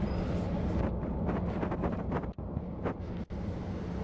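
Inside a passenger train running at speed: a loud, steady rumble and rattle of the car on the rails. The sound cuts out briefly twice in the second half.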